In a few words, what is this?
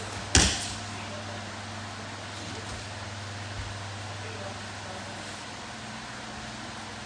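judo breakfall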